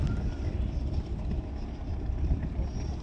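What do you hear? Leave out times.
Wind rumbling on the microphone over a boat on the water.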